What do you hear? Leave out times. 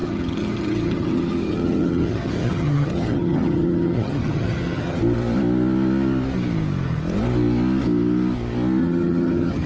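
Suzuki motocross bike's engine being ridden hard, revving up and dropping back over and over, its pitch repeatedly climbing and falling.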